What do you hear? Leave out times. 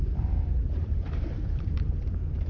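Steady low rumble of a fishing boat's engine mixed with wind on the microphone, with a few faint clicks from hands threading bait onto a hook.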